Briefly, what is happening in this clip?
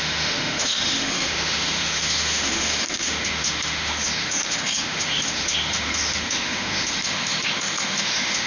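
Metal spoon scraping and clicking against small pebbles as gravel is pressed in around a plant in a small pot: a run of light, irregular clicks and rattles.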